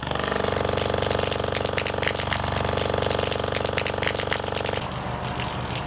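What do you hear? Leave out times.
Thin stream of water pouring from a tube.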